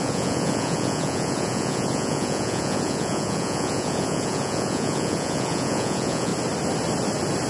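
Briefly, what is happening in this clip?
Steady rush of water pouring over a low concrete weir.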